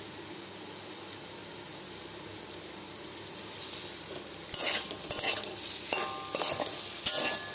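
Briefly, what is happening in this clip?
Mashed potato and onion filling frying in a metal pan with a steady sizzle.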